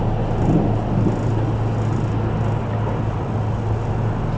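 Running noise of a Kintetsu 12200-series electric train heard inside the passenger car at speed: a steady rumble with a constant low hum, and a couple of brief louder bumps about a second in.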